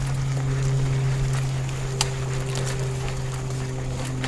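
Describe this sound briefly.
Mountain bike rolling fast over a dirt and leaf-litter trail, picked up by a camera on the handlebars: tyre noise and a steady low hum, with the bike rattling and sharp clicks and knocks as it runs over bumps and roots.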